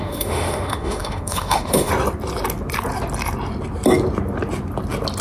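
A person chewing a mouthful of spaghetti, with faint soft mouth noises. A metal fork clinks sharply against the plate twice, about one and a half seconds in and again about three and a half seconds in.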